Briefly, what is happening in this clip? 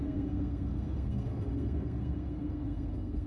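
Scania OmniCity single-deck bus under way, heard from inside the passenger saloon: a steady diesel engine drone and road rumble, rising and falling gently with the engine's speed.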